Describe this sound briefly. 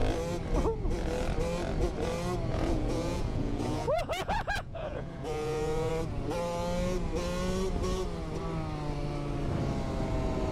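KTM 65 SX single-cylinder two-stroke dirt bike engine, heard from the rider's seat, revving hard through the gears.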